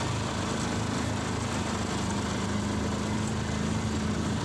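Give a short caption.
ATV engine running while riding, its pitch rising and falling with the throttle.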